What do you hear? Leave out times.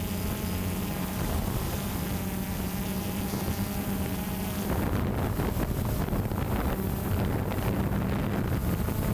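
Quadcopter's electric motors and propellers buzzing steadily, with wind noise over the microphone. The pitch of the motors wavers and shifts as the drone manoeuvres.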